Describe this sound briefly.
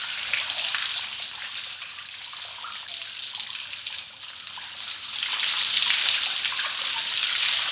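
Water trickling and dripping, draining from a stack of soaked books.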